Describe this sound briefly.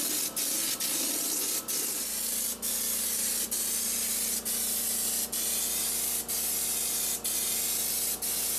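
Compressed-air spray gun laying on Raptor bed-liner coating: a loud, steady hiss of air and spray, broken by a few short pauses when the trigger is let off.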